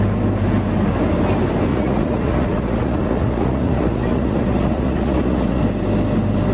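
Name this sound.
miniature locomotive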